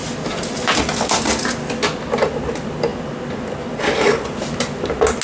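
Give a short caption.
Scattered clicks and knocks of hand handling: a power plug pushed into a Zebra ZD410 label printer and its plastic case shifted on the bench.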